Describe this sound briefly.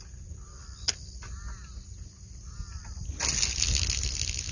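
Outdoor ambience at a reedy waterside: a low wind rumble on the microphone and a faint steady high whine.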